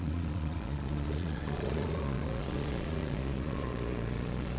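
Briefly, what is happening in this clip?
Polaris Sportsman 1000 ATV's twin-cylinder engine running under changing throttle while riding, its pitch rising and falling.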